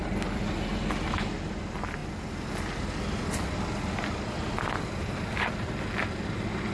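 Mercedes-AMG GLE 43's 3.0-litre twin-turbo V6 idling steadily through its dual exhaust, with a few footsteps on the pavement alongside.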